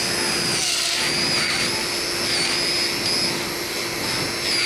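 Motorized arthroscopic burr running and shaving bone from the underside of the acromion during an acromioplasty. A high-pitched whine that dips in pitch now and then, over a steady low hum, with a brief hiss about a second in.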